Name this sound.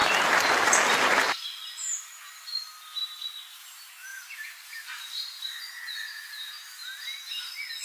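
applause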